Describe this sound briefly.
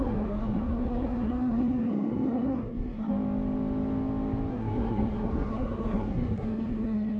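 Honda Civic Type R FN2's K20 four-cylinder engine under load on track, heard from inside the cabin.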